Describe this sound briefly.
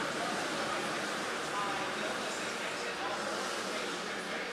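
Indistinct chatter of many people talking at once in a crowded room, at an even level throughout with no single voice standing out.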